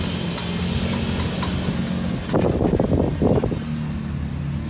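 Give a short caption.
Pickup truck engines running steadily with a low hum during a strap recovery of a truck stuck in sand.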